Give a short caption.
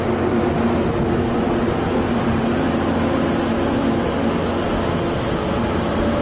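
Metro-North passenger train's coaches rolling slowly past alongside a station platform: a steady rumble with a low mechanical hum underneath.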